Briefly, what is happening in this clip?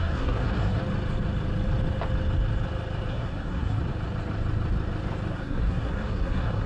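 A vehicle engine running at low speed while reversing slowly up to a trailer to hitch it.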